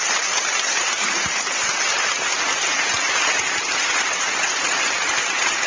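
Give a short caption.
Audience applauding.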